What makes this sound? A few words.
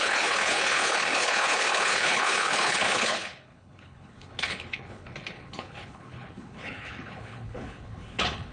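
impact wrench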